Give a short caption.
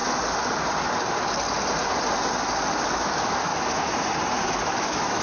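Steady running of a bangka outrigger boat's motor with a rattling, mechanical clatter, mixed with the rush and splash of choppy water against the hull and outrigger as the boat moves.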